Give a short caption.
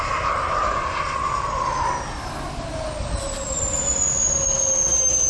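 Model jet flying overhead, its engine whining steadily.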